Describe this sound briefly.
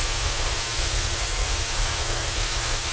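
Loud, steady hiss like static, even and unchanging, with no distinct sounds standing out of it.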